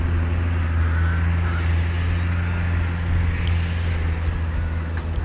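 New Holland 6050 tractor's diesel engine running at a steady, even speed with a low hum while it turns at the headland, the plough lifted out of the ground.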